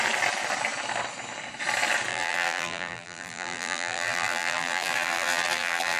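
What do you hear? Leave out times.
Whipped cream dispenser hissing and sputtering as it pipes cream out through its nozzle.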